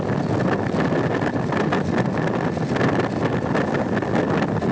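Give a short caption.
Steady road and engine noise from driving alongside a truck, with wind buffeting the microphone.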